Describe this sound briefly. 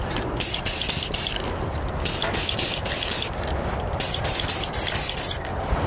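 Aerosol spray paint can hissing in many short bursts.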